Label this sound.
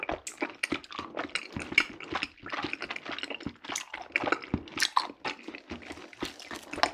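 tapioca pearls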